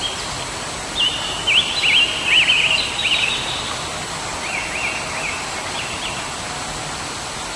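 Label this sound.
songbird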